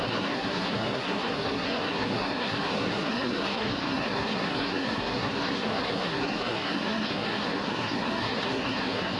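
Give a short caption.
Heidelberg SORMZ two-colour sheetfed offset press running at production speed: a steady, dense mechanical clatter from its cylinders, grippers and sheet feed.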